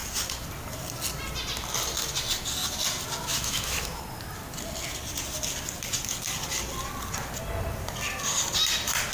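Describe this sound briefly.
Knife blade scraping a cuttlefish bone, shaving off flakes in a run of short, irregular scratchy strokes.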